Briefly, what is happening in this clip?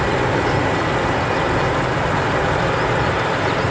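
Four-engine Allison T56 turboprops of a P-3C Orion running at low power while the aircraft taxis, a steady drone with a constant high whine over it.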